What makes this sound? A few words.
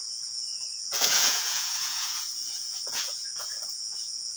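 palm harvesting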